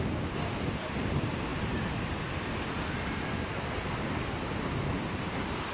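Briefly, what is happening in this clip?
Steady wash of small sea waves and wind, with wind rumbling on the microphone.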